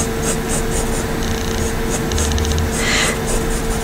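Pen scratching on paper as a drawing is sketched: runs of short, quick strokes with brief pauses between them, faint, over a low steady hum.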